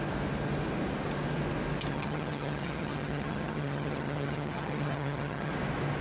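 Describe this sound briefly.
Steady low mechanical hum like an engine running in the background.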